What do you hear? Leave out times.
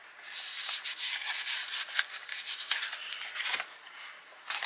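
Pages of a thick handmade junk journal being turned and handled: irregular paper rustles and swishes, some louder than others, with short pauses between them.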